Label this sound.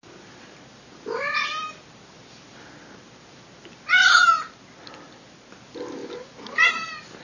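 cat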